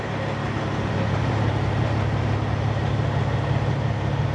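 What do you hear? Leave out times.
Caterpillar C15 inline-six diesel engine of a semi truck idling steadily.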